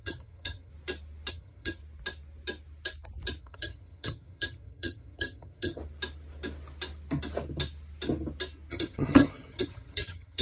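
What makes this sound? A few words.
wall clock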